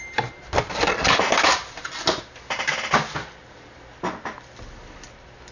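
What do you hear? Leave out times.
Foil trading-card packs crinkling and rustling as they are pulled out of a hobby box and handled, in irregular sharp crackles.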